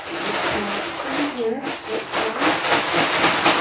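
Plastic potting-soil bag crinkling and rustling as it is handled and shaken out over a pot, with the last of the soil dropping out. The rustling grows louder toward the end.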